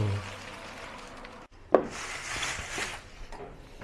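Brown sugar pouring from a plastic bag into a pot of water, a soft steady rustle. About two seconds in there is a sharp clink of a metal spoon on a ceramic bowl, then about a second of stirring and a few light knocks.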